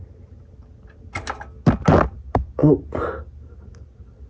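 A short cluster of clicks and knocks from hands and a tool working on the Toyota A340H automatic transmission's valve body, unfastening the shift solenoids. It starts about a second in and lasts about two seconds.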